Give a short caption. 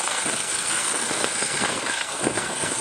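Eurocopter EC135 trauma helicopter's turbine engine starting up.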